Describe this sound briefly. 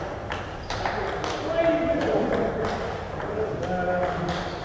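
Table tennis ball clicking off paddles and the table in rallies, in sharp irregular knocks, with people talking throughout.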